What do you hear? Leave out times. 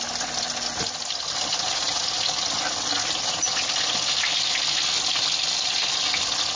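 Chapli kababs shallow-frying in hot oil in a cast-iron skillet.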